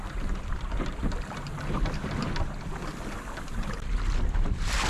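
Gusty wind on the microphone of a small sailing canoe, with choppy water slapping and splashing against the hull, and a louder rush near the end.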